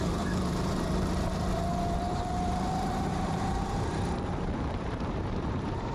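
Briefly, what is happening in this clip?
Kart engine running hard on a track.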